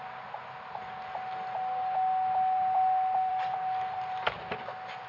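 Chevrolet pickup's door-open warning chime, a single-pitched ding repeating about two and a half times a second. A door thumps shut about four seconds in, and the chime goes on more faintly before stopping.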